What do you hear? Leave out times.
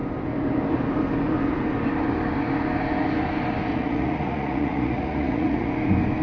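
Steady machinery hum of a moored passenger ferry running on standby, with several constant tones over a low drone.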